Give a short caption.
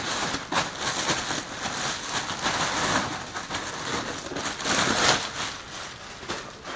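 Clear plastic bag crinkling and rustling as it is handled and pulled off a large subwoofer driver.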